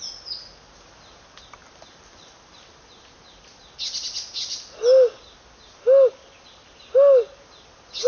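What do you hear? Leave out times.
Male Narina trogon calling.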